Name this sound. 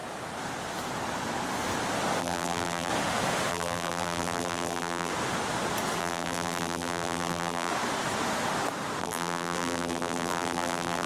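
waterfall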